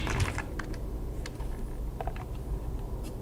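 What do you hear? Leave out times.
Typing on a computer keyboard: faint scattered key clicks.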